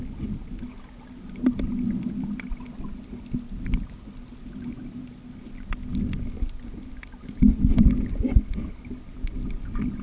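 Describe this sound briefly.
Sea water heard through a camera's microphone held underwater: low, muffled water movement with occasional knocks of the camera being handled.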